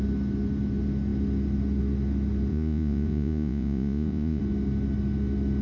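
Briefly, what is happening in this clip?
Boeing 757-300's Rolls-Royce RB211 jet engines running steadily: a loud, even drone with a constant hum and a faint steady whine above it.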